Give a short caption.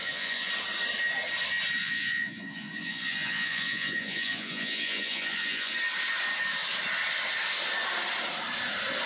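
Airbus A320's two IAE V2500 turbofan engines at takeoff thrust during the takeoff run: a loud, steady rush of jet noise.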